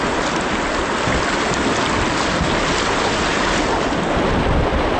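Steady rush of fast-flowing river water around a whitewater kayak as it is paddled through the current, with low buffeting of wind on the microphone.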